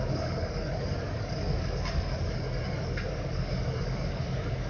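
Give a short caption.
Boeing 787 airliner's twin jet engines at takeoff power.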